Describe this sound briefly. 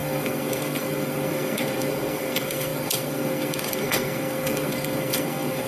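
A few sharp plastic clicks and taps as a Lego Technic chassis is handled and its wheels and steering worked by hand, three of them louder than the rest, over a faint steady hum.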